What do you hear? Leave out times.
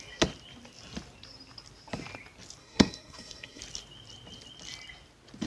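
Fingers mixing rice and fish curry on a steel plate: faint wet squishing and soft clicks.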